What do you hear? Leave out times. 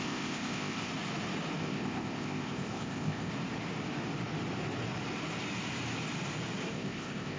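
Passenger coaches of a train rolling past close by at speed: a loud, steady rush of wheels on rail.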